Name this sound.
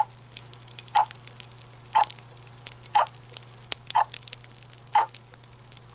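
clock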